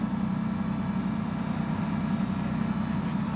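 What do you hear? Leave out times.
Armored military vehicle diesel engines running close by, the sound of an eight-wheeled light armored vehicle (LAV) with its engine near idle.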